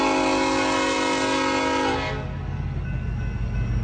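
BNSF freight diesel locomotive's air horn sounding one long blast, several tones at once, which cuts off about two seconds in. Beneath it the locomotives' diesel engines drone low and come forward once the horn stops, as the coal train pulls out.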